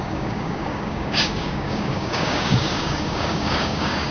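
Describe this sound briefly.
A fully involved car fire burning with a low rumble.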